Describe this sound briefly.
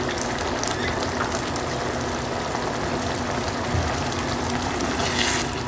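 Picadillo in tomato sauce simmering in a pan: steady bubbling, with a few sharp pops from bursting bubbles.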